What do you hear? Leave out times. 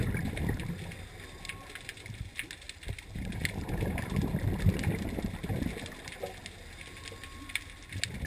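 Scuba diver breathing through a regulator underwater: a short faint hiss of inhalation.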